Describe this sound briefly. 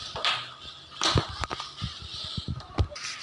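Repair work on a wooden door.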